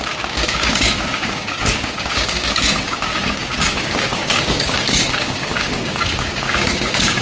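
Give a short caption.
A 2 hp Novo and a 1½ hp John Deere hit-and-miss engine running together.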